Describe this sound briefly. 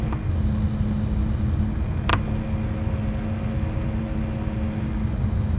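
Noctua NF-A6x25 FLX 60 mm fan running steadily: an even whir with a steady low hum. A few sharp clicks.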